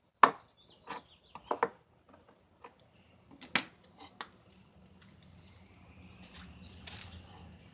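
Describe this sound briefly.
Hand plane taking short strokes across the face of a wooden blank to true it up: about eight separate scrapes, irregularly spaced.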